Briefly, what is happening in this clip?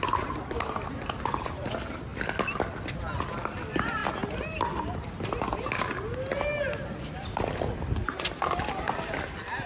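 Many voices chattering at the outdoor pickleball courts, with a few scattered sharp pops of pickleball paddles hitting balls.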